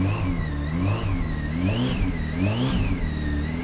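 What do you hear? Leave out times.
Honda Hornet 900's inline-four engine idling through its newly fitted exhaust system.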